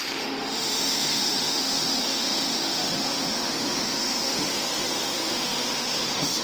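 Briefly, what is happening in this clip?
Automatic double-head, double-stage blow moulding machine running: a steady mechanical hum and hiss, with a few short knocks scattered through.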